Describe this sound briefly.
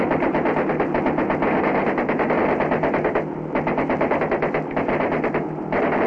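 Machine-gun fire in long rapid bursts with short breaks, over the drone of a patrol boat's engine.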